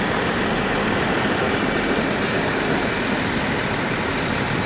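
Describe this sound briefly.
Chiltern Railways Class 165 diesel multiple unit running close past along a station platform.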